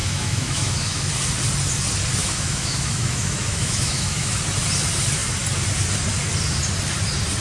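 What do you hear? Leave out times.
Outdoor ambience: a steady low rumble with faint, short high chirps now and then.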